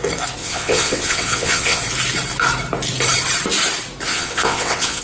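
Wooden spatula stirring and scraping a dry-roasting mix of sesame seeds, cumin, peppercorns, urad dal and dried red chillies around a nonstick pan, the seeds rustling and skittering. There is one sharper tap of the spatula about two and a half seconds in.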